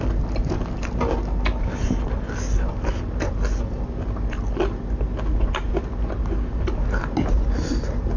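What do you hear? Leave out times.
Close-miked chewing and crunching: mouthfuls of raw shrimp salad and crisp raw vegetables being bitten and chewed.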